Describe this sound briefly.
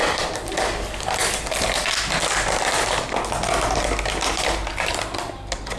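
Polythene wrapping crinkling and rustling irregularly as a ceiling fan blade is pulled out of it.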